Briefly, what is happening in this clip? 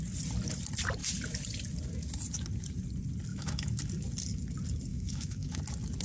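Water dripping and splashing off a three-layer trammel net as it is hauled over the side of a small boat and shaken, with scattered clicks and knocks from the handling.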